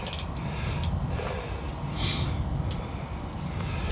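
A few faint, brief high clicks from a spinning reel as its handle is turned, over a steady low rumble.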